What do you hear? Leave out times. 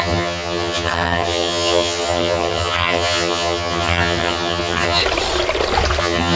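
Shallow rocky stream trickling steadily over stones.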